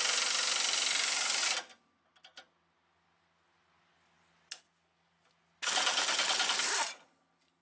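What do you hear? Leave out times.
Pneumatic impact wrench hammering as it drives the screw of a C-frame ball joint press, pushing the old, rusted lower ball joint out of the lower control arm.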